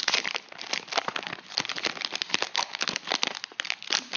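Foil wrapper of a Pokémon card booster pack crinkling as it is handled and torn open, a dense, irregular run of crackles.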